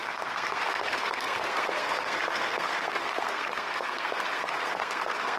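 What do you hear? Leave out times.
Audience applauding: a large crowd clapping steadily and densely.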